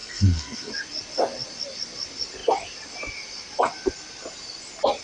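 Insects trilling steadily in a high band, with a quick pulsing call of about five beats a second over the first half. Short sharp calls or knocks come about once a second, the loudest about four and a half seconds in.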